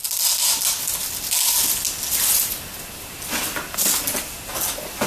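A moment of silence near the start, then irregular crinkly rustling and light clicks of artificial floral greenery and glittery gold stems being handled and pushed into a floral arrangement, loudest about a second in.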